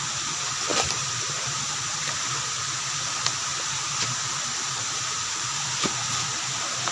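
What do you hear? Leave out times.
Steady hiss of a rocky river's rapids rushing, with a few scattered light crackles and snaps of footsteps on dry leaf litter and twigs.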